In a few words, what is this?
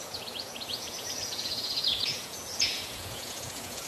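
bird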